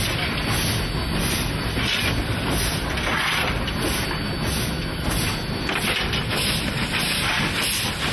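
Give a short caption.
Cab noise of NSW 32 class steam locomotive 3265 running at speed: a steady rumble and rattle, with steam hissing that swells a few times.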